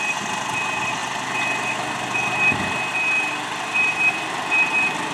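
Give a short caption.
Cessna 172M's four-cylinder Lycoming O-320 engine at full takeoff power as the plane lifts off and climbs out, loud and steady.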